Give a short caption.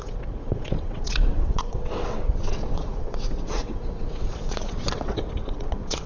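Close-miked eating sounds: chewing and sharp mouth clicks while eating soft cream cake, with a small spoon clicking and scraping in a plastic dessert cup, irregular and continuous.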